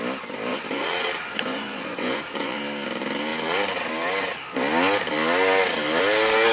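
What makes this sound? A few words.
snowbike engine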